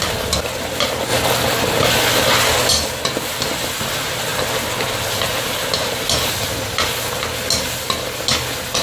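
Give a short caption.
Sugar syrup boiling and sizzling around ginger slices in a wok over high heat, reducing toward candied ginger.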